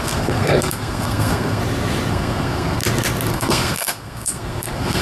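Folding knife cutting the tape on a cardboard product box: a scattering of sharp clicks and taps as the blade catches and scrapes along the box edge, the loudest about four seconds in.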